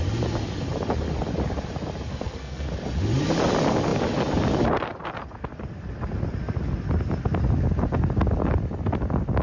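Vehicle engine revving up twice, its pitch rising each time, with wind buffeting the microphone. About four and a half seconds in, the sound changes to a steady rush of wind and driving noise with many quick knocks and rattles.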